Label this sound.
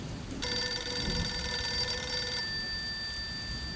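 telephone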